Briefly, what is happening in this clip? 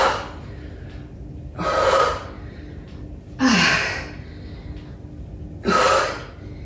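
A woman breathing hard under exertion during weighted side lunges.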